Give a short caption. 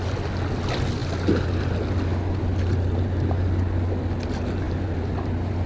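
River water rushing through a riffle around a small kayak, with occasional splashes against the hull, and a steady low rumble of wind on the microphone.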